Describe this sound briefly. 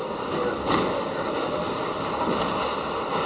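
R68 New York City subway car running at speed, heard from inside the car.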